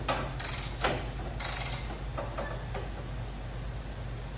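Steel articulating arm of a Drill Buddy drill holder being swung around on its pivot bearings and clevis-pinned joints: a run of short, irregular metallic clanks and rattles, thickest in the first three seconds.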